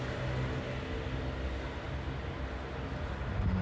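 Steady low rumble of road traffic, with a low hum that fades out about a second in and a soft knock near the end.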